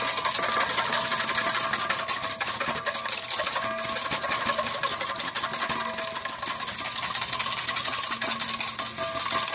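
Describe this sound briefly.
Wire whisk beating fast against a stainless steel mixing bowl, a dense, steady rattle of rapid clicks, as oil is drizzled in to emulsify egg yolks into an aioli. A faint steady hum of tones sits underneath and drops out now and then.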